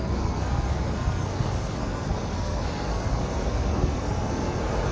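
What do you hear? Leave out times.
Road traffic on a wide multi-lane city road: a continuous rumble of passing cars. One vehicle passes close and loud.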